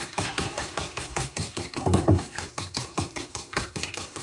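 Hand whisk beating a thin egg-and-milk mixture in a ceramic bowl, ticking against the bowl in a quick, even rhythm of about six strokes a second.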